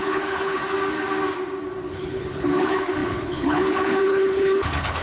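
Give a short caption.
Norfolk & Western J-class 4-8-4 No. 611 steam locomotive blowing its chime whistle, several tones at once.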